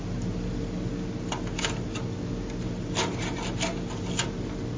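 Light clicks and taps from the clear plastic sliding top cover of a Corning CCH-02U fiber enclosure being handled, a scattered handful between about one and a half and four and a half seconds in, over a steady low hum.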